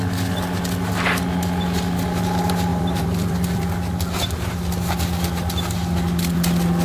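A horse walking on sand footing, with scattered hoofbeats over a steady low hum; one sharp click near the end.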